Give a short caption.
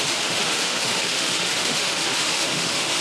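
Heavy rain beating steadily on a car's roof and windshield, heard from inside the cabin.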